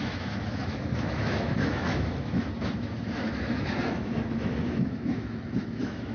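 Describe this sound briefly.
A delivery train of flat wagons and new, unpowered electric multiple units rolling past on the platform line. The wheels click irregularly over rail joints above a steady rumble.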